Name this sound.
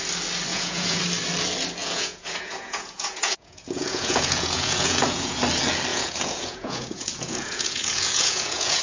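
masking tape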